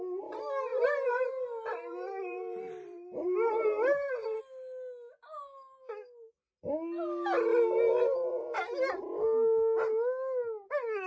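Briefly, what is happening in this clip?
Alaskan Malamutes howling: long howls that waver up and down in pitch, with short breaks between them.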